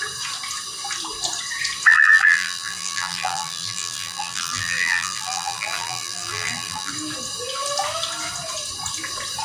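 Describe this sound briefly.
Yellow-vented bulbul giving short, rapid, bubbly chattering calls.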